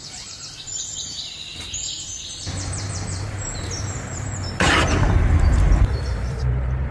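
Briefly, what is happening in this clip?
Metal ladle clinking and scraping against a large steel wok, a long series of sharp, uneven clinks, while stuffing is scooped out of it into a lamb carcass.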